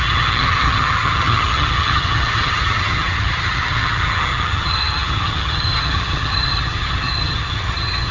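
Motorbike riding through city traffic, heard from the rider's seat: steady engine and road noise with a low wind rumble on the microphone. From about halfway through, a short high beep repeats roughly every three-quarters of a second.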